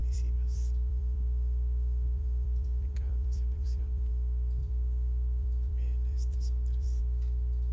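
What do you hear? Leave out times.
Steady electrical mains hum with a ladder of overtones, picked up by the recording microphone, with scattered faint computer mouse clicks over it.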